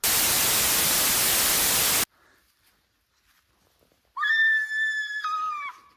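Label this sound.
static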